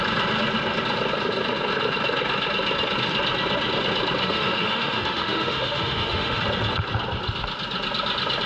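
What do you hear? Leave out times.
JENZ HEM 593-R truck-mounted wood chipper running steadily under load, chipping poplar logs fed in by its crane, with the chips blowing out through the discharge spout. It makes a dense, continuous machine noise with several held tones.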